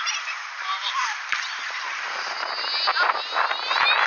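Young footballers shouting high and shrill on the pitch near the end, over a steady hiss of strong wind on the microphone, with a single sharp ball kick about one and a half seconds in.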